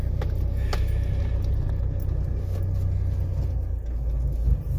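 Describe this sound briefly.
Ford Ranger's 2.3 L four-cylinder engine running through a Thrush glasspack muffler, heard from inside the cab as a steady low drone, with keys jangling on the ignition.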